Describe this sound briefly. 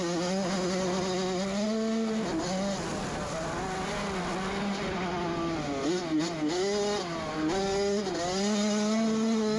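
Honda CR85 two-stroke motocross bike engine, heard from on the bike, revving hard and falling back again and again as the rider throttles up, shifts and rolls off around the track.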